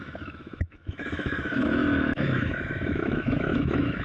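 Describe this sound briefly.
KTM off-road motorcycle engine being ridden, revving up and dropping back again and again, with loud surges of throttle several times.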